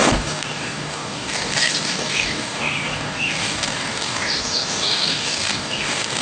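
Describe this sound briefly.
Freshly sharpened parang blade shaving hair off a forearm as a test of its edge: faint, dry crackling in short runs.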